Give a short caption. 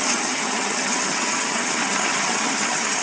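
Small bandsaw mill's blade sawing lengthwise through an Oregon white oak log: a loud, steady, high-pitched sawing noise.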